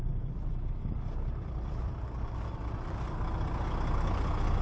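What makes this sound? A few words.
truck engine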